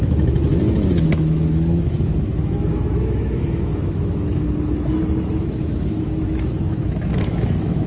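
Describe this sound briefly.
Motor vehicle engines running in a steady low rumble.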